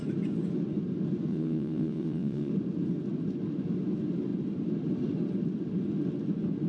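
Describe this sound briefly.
Steady cabin noise inside a Boeing 737-700 climbing after take-off: the CFM56-7B turbofans at climb power and the airflow over the fuselage make an even, low rush.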